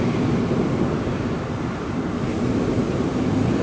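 Steady, fairly quiet seaside ambience: a low wash of wind and surf with a faint low hum underneath.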